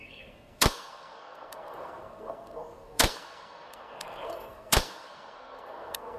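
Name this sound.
pistol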